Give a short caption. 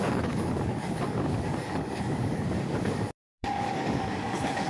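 MEMU electric multiple-unit train running at speed, its wheels clattering over the rails, heard from the open doorway.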